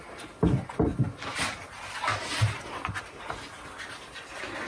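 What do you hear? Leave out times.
Hands pressing and fitting a rolled-out pie crust into a ceramic pie dish on a wooden worktop.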